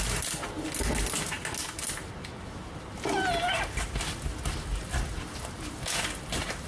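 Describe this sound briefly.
Sharp kitchen knife cutting through a baked cheese-crust flammkuchen on a baking tray: a series of crunchy clicks and scrapes as the blade presses through the topping and parchment onto the tray.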